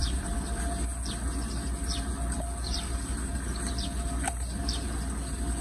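A bird calling with short, high notes that fall in pitch, repeated about once a second, over a steady low rumble.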